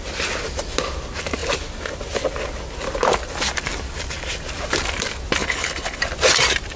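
Hands rummaging in a canvas rucksack: rustling of heavy fabric with a few sharp clicks and knocks of buckles and gear, and a longer rustle near the end as a leather pouch is pulled out.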